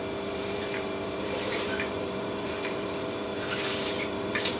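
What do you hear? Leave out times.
Short, scattered rubbing and clicking of a Hornby Dublo model train being handled and set back on its metal three-rail track.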